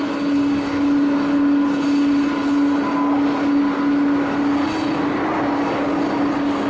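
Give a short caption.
Boeing 777-300 airliner's two jet engines running at takeoff power during the takeoff roll: a steady loud engine noise with a constant hum underneath.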